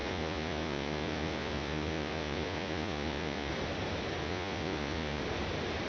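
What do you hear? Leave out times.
A small river waterfall rushing steadily through a narrow rock chute: continuous loud whitewater noise, unchanging throughout.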